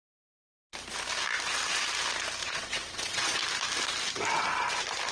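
Packing wrapping crumpled and pulled apart by hand, a crinkly rustle with many small crackles. It starts about a second in, after a dead-silent gap.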